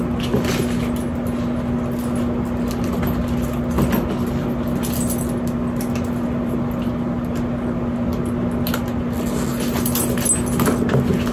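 Light clicks and clinks of a handbag's gold-tone metal strap hardware being handled and clipped on: a few scattered, then a cluster near the end. Under them runs a steady low hum.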